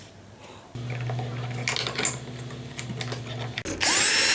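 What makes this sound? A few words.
drill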